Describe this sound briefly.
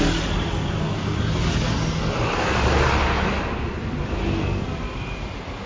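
Road traffic on a city avenue: cars and vans driving past close by, one after another, with a steady low rumble.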